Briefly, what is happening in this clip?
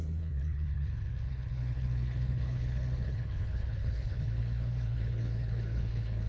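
Car engine and road noise while driving.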